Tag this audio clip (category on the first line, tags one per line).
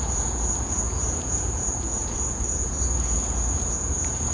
Soundscapes > Nature
ambience
cicada
cricket
field-recording
nature
night
spring
summer